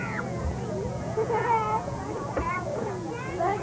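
Several children's high voices chattering and calling over one another, with a high rising-and-falling squeal right at the start. A steady low hum runs underneath.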